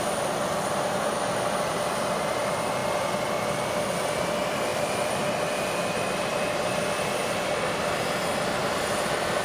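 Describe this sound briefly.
F-4EJ Phantom II's General Electric J79 turbojets during ground start: a loud, steady jet whine and rush of air.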